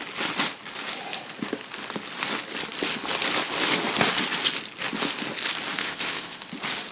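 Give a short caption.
Packaging being handled and rustled.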